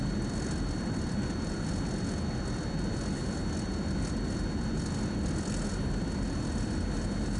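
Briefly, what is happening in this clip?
Steady low rumble of a car driving on snow-covered streets, heard from inside the cabin: engine and tyre noise.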